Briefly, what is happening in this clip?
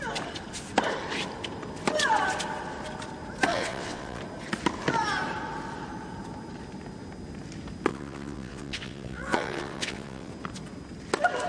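Long tennis rally.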